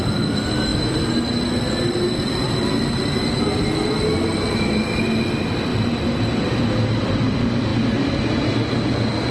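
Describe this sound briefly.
A Stadler KISS double-deck electric multiple unit passes close by along the platform of an underground station, with a steady low rumble of wheels and running gear.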